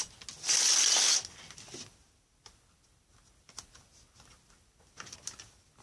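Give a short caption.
Hands handling a cellophane-and-craft-stick model: scattered light clicks and short rustles.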